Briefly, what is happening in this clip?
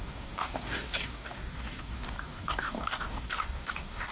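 Golden retriever chewing a fig.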